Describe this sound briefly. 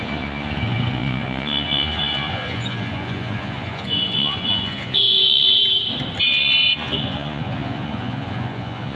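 Street traffic: motorcycle and auto-rickshaw engines running past, with short vehicle horn toots throughout.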